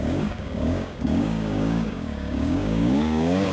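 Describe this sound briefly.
2022 Beta RR 300 two-stroke single-cylinder enduro engine revving up and down under load as it is ridden off-road, its pitch rising and falling again and again as the throttle is worked.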